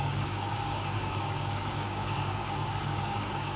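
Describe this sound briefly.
Hoover Dynamic Next DXOA 68C3R-80 washing machine running an empty spin-only cycle, its drum turning slowly.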